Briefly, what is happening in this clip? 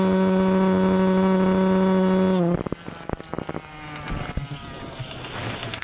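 AM6 two-stroke engine with a CNC cylinder and 49 mm piston on a motorized bicycle, running at high, steady revs at speed.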